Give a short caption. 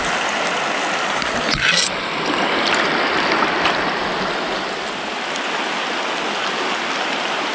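Shallow, rocky mountain stream running over stones in a steady rush of water.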